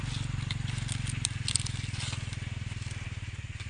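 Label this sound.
maize leaves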